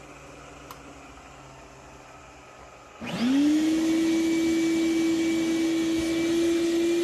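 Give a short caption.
Shop vacuum cleaning steel milling chips off a machine table.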